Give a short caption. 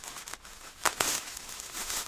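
Thin plastic bag crinkling and rustling as hands grip and pull it open.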